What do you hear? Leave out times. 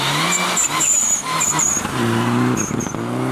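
Rally cars on a snow-covered stage passing one after another, three in turn, with engines revving hard, the pitch climbing and dropping through the gears.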